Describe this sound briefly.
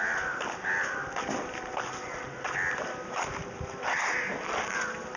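Birds calling.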